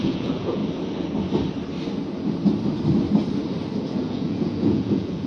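Passenger train running along the track, heard from inside the carriage by the door: a steady rumble of wheels on rail, with occasional light knocks as the wheels cross rail joints or points.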